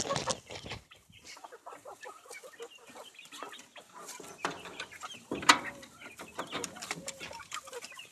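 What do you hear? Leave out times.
A flock of chickens clucking close up, with many short knocks among the calls.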